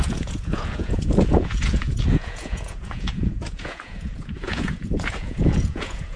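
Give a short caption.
Wind rumbling on the microphone, with footsteps and trekking-pole clicks on rock as a hiker climbs a rocky path.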